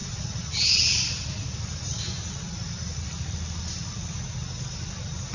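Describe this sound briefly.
Insects droning steadily at a high pitch over a low rumble.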